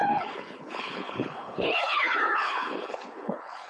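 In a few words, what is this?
child voice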